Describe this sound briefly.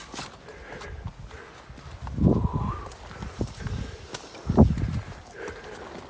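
A hiker's footsteps on bare granite rock: irregular heavy steps.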